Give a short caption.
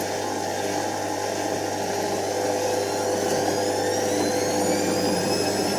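Hoover Optima OPH714D washing machine on its final spin at 250 rpm: the motor and drum run with a steady hum.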